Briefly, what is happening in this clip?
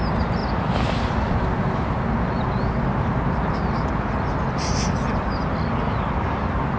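Outdoor ambience.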